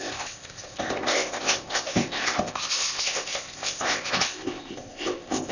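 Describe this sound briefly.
A cardboard bucket of fried chicken being handled and rustled, with crunchy biting and chewing of the chicken: a dense run of irregular crackles and clicks.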